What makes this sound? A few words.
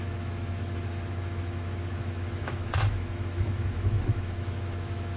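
room tone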